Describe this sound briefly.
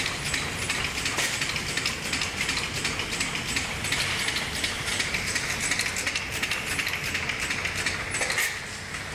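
Loud, steady clattering machine noise of an automated metalworking production cell, where a SCARA robot and conveyors handle metal parts, with scattered sharp clicks and knocks.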